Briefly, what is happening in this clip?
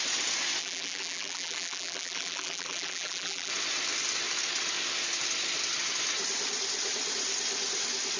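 High-speed automatic toffee packing machine running steadily, a dense, even mechanical whir with faint hums under it.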